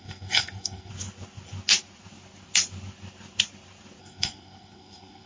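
Hands pressing, slapping and shaping a lump of soft maida dough in a plastic bowl: scattered short, sharp taps and slaps, the loudest about two seconds in, over a faint low hum.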